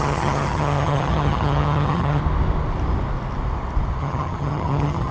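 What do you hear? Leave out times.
Road traffic heard from a moving bicycle: continuous rumble of wind on the microphone and tyre noise, with cars passing in the lanes alongside.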